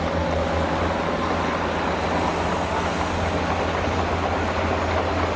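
Dump truck's diesel engine running steadily with a low, even hum while it tips its load of sand from the raised body.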